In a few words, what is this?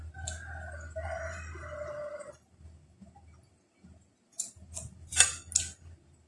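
rooster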